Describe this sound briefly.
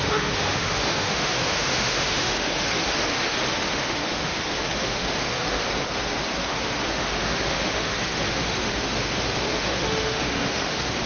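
Heavy rain pouring steadily onto a flooded street, with passing cars and trucks adding a low rumble and tyre swish through standing water.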